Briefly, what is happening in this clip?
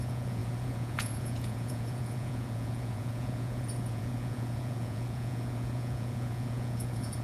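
A steady low electrical hum, with faint light jingles now and then.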